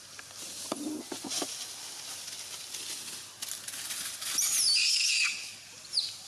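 Newborn macaque infant giving a high-pitched squeal about a second long, falling in pitch then holding steady, followed shortly by a short high squeak. Soft scuffing and rustling come earlier.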